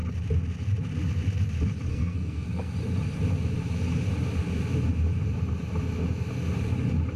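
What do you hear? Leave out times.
Wind buffeting the microphone over the engine of a small patrol boat running at speed through choppy water, with water rushing along the hull. The loud rumble rises and falls unevenly throughout.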